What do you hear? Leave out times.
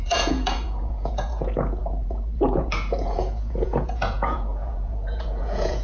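A metal spoon clinking and scraping against a bowl at irregular intervals, with chewing in between.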